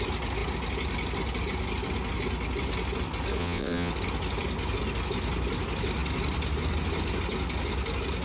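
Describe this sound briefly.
A floatplane's engine running steadily on the water, a continuous loud drone.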